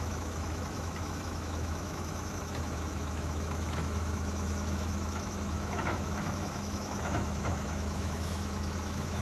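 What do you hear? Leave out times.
Heavy diesel engines of a CAT excavator and a dump truck running at idle.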